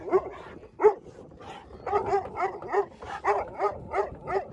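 Dogs barking in a run of short, quick barks, about three a second, with a single loud bark about a second in.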